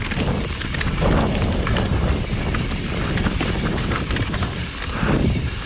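Mountain bike descending a rough dirt trail at speed: tyres on loose dirt and the bike knocking and rattling over bumps, under steady wind buffeting on the microphone.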